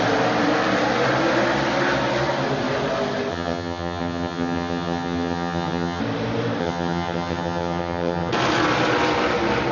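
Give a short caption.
NASCAR Cup Series stock cars' V8 engines running at race speed around the oval, several at once, their pitch slowly rising and falling as they pass.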